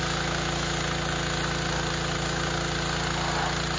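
Pressure washer running steadily, with the hiss of its jet spraying the corrugated steel side of a shipping container.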